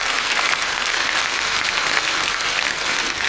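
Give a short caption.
Concert-hall audience applauding steadily.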